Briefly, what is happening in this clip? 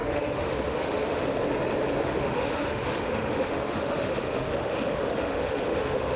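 Westland Sea King helicopter flying past close by, its rotors and turboshaft engines running loudly and steadily.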